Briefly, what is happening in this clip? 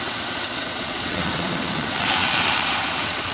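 CNC arch-bending machine for PVC/uPVC window profiles running: a steady mechanical whir and hiss.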